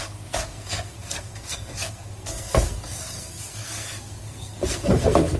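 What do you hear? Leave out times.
Nylon slotted spatula scraping and stirring dry semolina around a non-stick frying pan as it roasts, a long run of quick rasping strokes.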